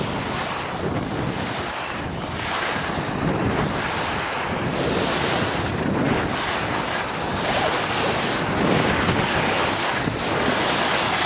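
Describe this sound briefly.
Wind rushing over a helmet-mounted camera's microphone while skiing downhill, mixed with the hiss and scrape of skis sliding on snow.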